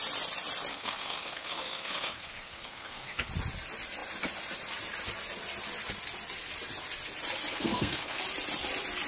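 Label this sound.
water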